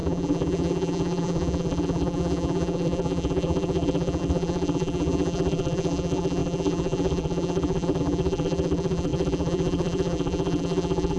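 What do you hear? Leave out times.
Minibike engine running loud and steady while riding along a dirt trail.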